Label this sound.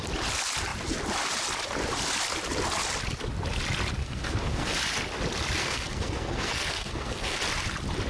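wading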